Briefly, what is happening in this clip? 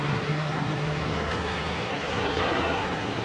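Street traffic: a vehicle engine running with a steady low hum that shifts in pitch a few times, over a constant wash of road noise.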